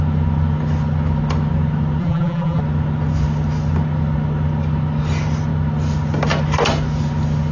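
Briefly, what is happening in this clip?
Steel ruler and marker clicking and tapping against a thin aluminium fuselage skin as a hole centre is laid out: a handful of sharp clicks.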